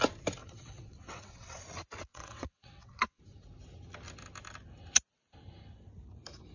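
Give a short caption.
A plastic battery lantern and its remote control being handled: scattered sharp clicks and taps of plastic and button presses.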